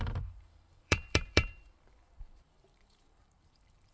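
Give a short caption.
Metal cookware handled on a wooden table.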